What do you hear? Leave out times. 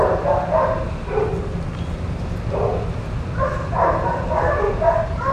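Several dogs barking in quick, repeated bursts, with short lulls between bouts.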